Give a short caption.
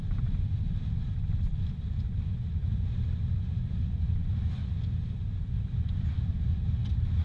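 Car driving on a paved highway, heard from inside the cabin: a steady low drone of engine and tyre noise, with a faint engine hum that comes and goes.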